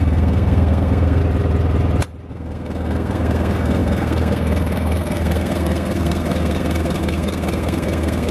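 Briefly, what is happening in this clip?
Daewoo forklift's engine, fuelled from a propane tank, idling steadily.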